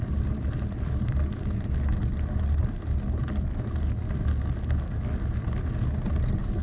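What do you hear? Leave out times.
Mountain bike rolling along a gravel road: a steady low rumble of tyres on gravel and wind on the microphone, with constant small rattles and clicks from the bike and loose stones.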